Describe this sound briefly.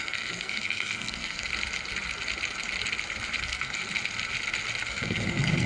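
Scuba diver breathing underwater through a regulator.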